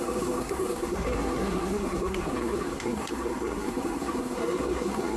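Kerosene pressure stove burner running with a steady rushing noise under an aluminium pan, with a few light ticks around the middle.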